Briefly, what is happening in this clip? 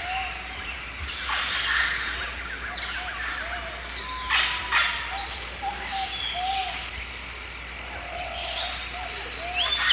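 Several birds calling and singing together, a busy mix of quick repeated chirps and whistles of different pitches.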